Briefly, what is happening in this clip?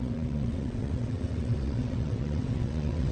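Steady low rumble of background machinery or room noise.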